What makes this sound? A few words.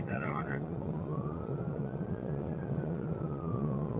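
police siren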